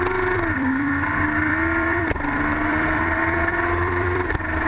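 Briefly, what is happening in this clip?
Racing sidecar outfit's engine at high revs, heard onboard over the rush of air. Its pitch climbs and sags with throttle and gear changes.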